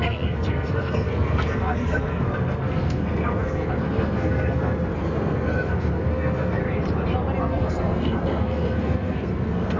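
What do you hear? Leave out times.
Jet airliner cabin noise: a loud, steady low drone of engines and rushing air, with a faint steady hum above it.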